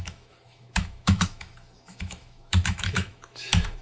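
Typing on a computer keyboard: a few separate keystrokes about a second in, then a quicker run of clicks in the second half.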